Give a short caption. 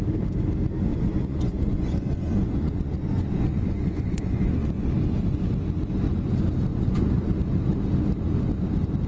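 Steady low roar of a Boeing 737-400's CFM56 turbofan engines and rushing airflow, heard from inside the passenger cabin in flight.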